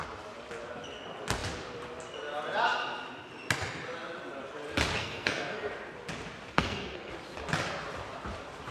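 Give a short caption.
A nohejbal ball kicked and bouncing on a wooden sports-hall floor during a rally.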